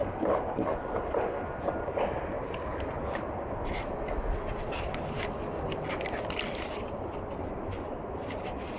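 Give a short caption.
Small scissors snipping raw bread dough.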